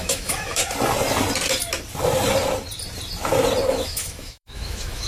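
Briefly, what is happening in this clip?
Milk squirted by hand from a cow's teats into a nearly full steel bucket, hissing and splashing into the froth in short spurts, with a few sharp clicks.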